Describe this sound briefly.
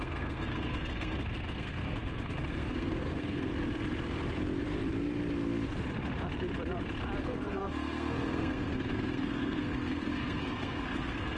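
KTM enduro trail motorcycle's engine, heard from the rider's helmet camera.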